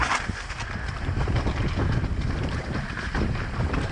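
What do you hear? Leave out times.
Wind buffeting a helmet-mounted action camera's microphone as a mountain bike descends rocky trail at speed. A steady low rumble runs under many short knocks and rattles from the tyres and bike hitting rock.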